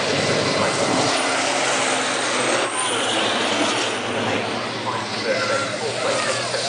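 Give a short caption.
Race trucks' diesel engines running on the circuit as the trucks drive past one after another, the engine tones coming and going.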